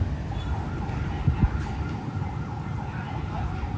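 Passenger train passing close by at speed, a steady low rumble, with two sharp thumps about one and a half seconds in.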